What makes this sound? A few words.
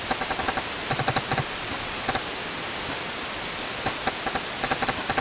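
paintball marker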